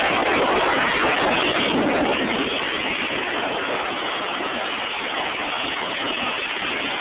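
Loud, steady rush of wind buffeting a small camera microphone, mixed with the noise of a UH-60 Black Hawk helicopter overhead, heard while hanging from a rope beneath it in flight. The rush eases slightly about two seconds in.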